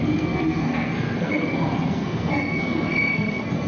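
Shopping trolley being pushed along a supermarket aisle: a steady loud rattle with a thin squeal that comes and goes.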